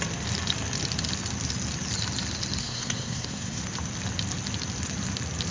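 Boga fish fillet frying in hot oil in a mess-tin pan: a steady sizzle with scattered small crackles of spattering oil.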